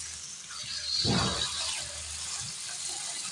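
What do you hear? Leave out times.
Chicken pieces sizzling steadily in hot oil in a nonstick frying pan as the meat's water cooks off.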